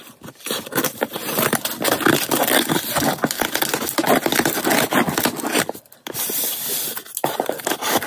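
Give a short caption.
A cardboard box being cut and torn open: a scissor blade scraping along the tape seam, and reinforced paper packing tape ripping off the cardboard, with crinkling and handling of the flaps. It comes in uneven stretches with several brief pauses.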